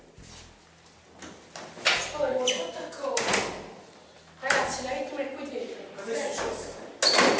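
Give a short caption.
Indistinct voices talking in a hallway.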